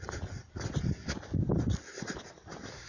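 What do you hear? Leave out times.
A hiker's footsteps on a stony mountain path at a brisk pace: irregular scuffs and crunches.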